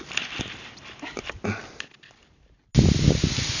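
Light footsteps and rustling as a hiker runs along a dirt forest trail, with a few soft scuffs and clicks. The sound drops to silence about two seconds in, then a loud steady rushing noise cuts in suddenly near the end.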